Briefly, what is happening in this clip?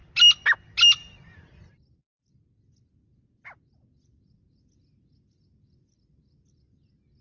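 Grey francolin calling.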